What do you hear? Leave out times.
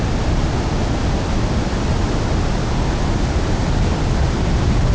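River rapids and a waterfall rushing: a steady roar of whitewater.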